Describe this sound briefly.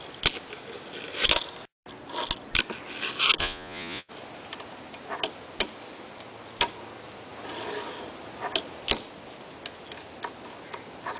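Fingerboard on a wooden plank: sharp clacks of pops and landings, wheels rolling on the wood, and trucks scraping along a metal box and rail. Short takes joined with several abrupt cuts.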